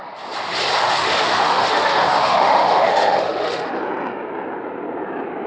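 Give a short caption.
Eurofighter Typhoon's twin Eurojet EJ200 turbofans at takeoff power. The jet noise grows steadily.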